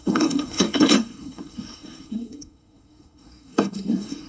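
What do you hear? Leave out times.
Steel ammo-box stove being handled, its hinged metal legs swung out and knocked into place: clanks and clicks of metal in four short clusters.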